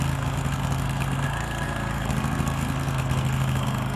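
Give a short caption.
Engine of an AGT Industrial LRT23 mini track loader running steadily as the machine is driven on its tracks and the loader arm raises and tilts the bucket.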